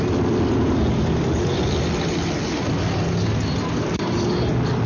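A car engine running nearby with a loud, steady, deep rumble.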